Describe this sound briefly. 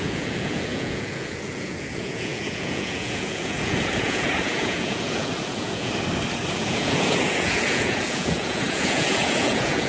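Ocean surf.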